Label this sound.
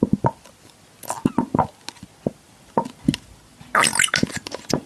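glue bottle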